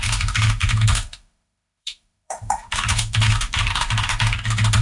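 Computer keyboard typing in rapid runs of keystrokes, with a pause of about a second in the middle.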